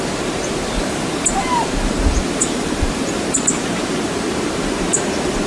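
Steady rushing outdoor background noise from a wildlife camera microphone. Short high-pitched ticks sound about once a second, with a few low rumbles and a faint brief chirp about one and a half seconds in.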